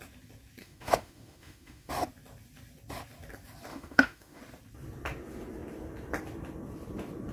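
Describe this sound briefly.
A plastic dough scraper knocks and chops against a wooden board several times as it cuts dough strips into pieces.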